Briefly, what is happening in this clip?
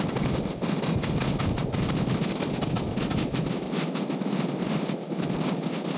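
Small petrol engine running steadily while its blade chops through dry branches, giving a dense, irregular crackle of snapping wood over the engine hum.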